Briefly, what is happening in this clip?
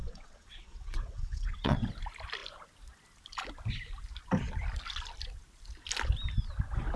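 Canoe being paddled across calm water: paddles dip and pull through the water, with occasional sharp knocks and uneven low rumbling.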